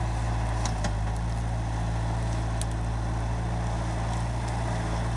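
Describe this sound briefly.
Bobcat 753 skid-steer loader's diesel engine running steadily under load as the machine drives and pushes brush.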